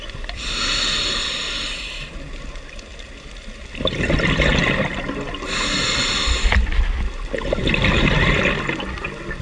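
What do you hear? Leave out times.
Scuba diver breathing through a demand regulator underwater.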